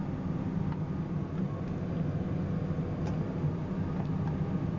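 Steady, loud, low mechanical drone of running kitchen machinery, with a few faint clicks.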